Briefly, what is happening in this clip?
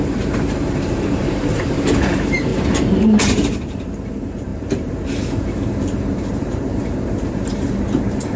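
A Hino RK8 coach's diesel engine runs steadily under way over a low road rumble.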